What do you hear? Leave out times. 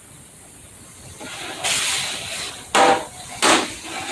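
Scattered light clicks, taps and rustles of hands working on a model airplane wing.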